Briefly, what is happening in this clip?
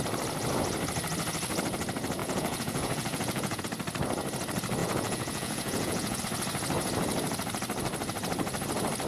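Ka-27PS helicopter running on the ground before takeoff: its twin turboshaft engines give a steady high turbine whine over the rapid, even chop of the coaxial rotors.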